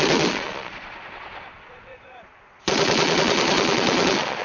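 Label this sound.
machine gun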